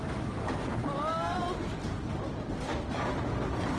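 Bowling balls rolling down wooden lanes with a low steady rumble, and pins clattering as a ball hits them near the end. A brief wavering voice is heard about a second in.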